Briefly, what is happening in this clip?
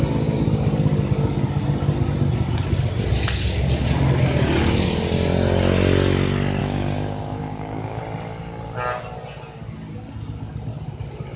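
Heavy diesel lorry engines pulling uphill with a steady low drone.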